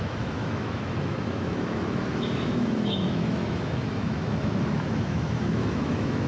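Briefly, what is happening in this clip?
Busy city road traffic: cars, vans and motorbikes passing, their engines rising and falling in pitch as they go by over a steady rumble.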